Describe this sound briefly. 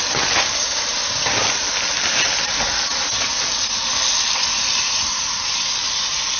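Kitchen tap running in a steady stream into a plastic colander in a sink, splashing on pandan leaves as they are rinsed.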